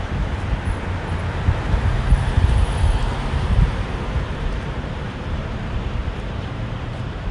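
Steady outdoor background noise: a low, uneven rumble of road traffic.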